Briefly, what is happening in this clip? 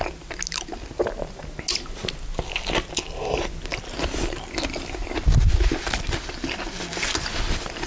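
Close-miked biting and chewing of a Burger King Whopper, with many small irregular wet clicks of mouth and food.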